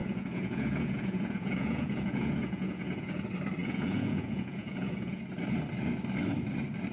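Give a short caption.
Small-block Chevrolet V8 of over 400 cubic inches in a short-bed Chevy Silverado pickup, running as it warms up from cold.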